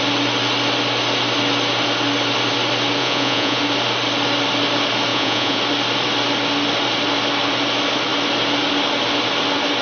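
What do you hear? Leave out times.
TIG welding arc on stainless steel, running steadily at about 100 amps: a continuous buzzing hiss with no breaks.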